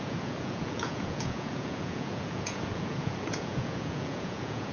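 Computer mouse clicking five times at irregular intervals over a steady background hiss.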